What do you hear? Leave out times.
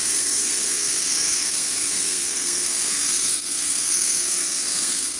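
Compressed-air hiss of a gravity-feed HVLP spray gun spraying base coat.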